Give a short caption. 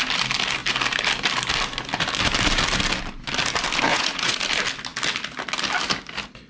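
MRE retort pouches and the plastic flameless ration heater sleeve crinkling and rustling as the pouches are pushed into the sleeve, a dense, continuous crackle of plastic with only brief pauses.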